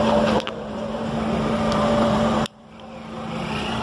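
Street traffic noise heard while riding, swelling and then cut off abruptly twice, with a steady low tone underneath.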